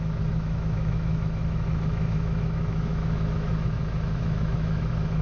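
Case IH Farmall 75C tractor's diesel engine running at a steady speed, heard close up from the operator's seat.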